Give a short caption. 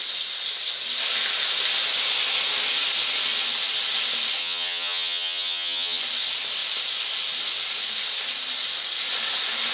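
Steady, loud hiss from a pot of soup broth boiling on the stove.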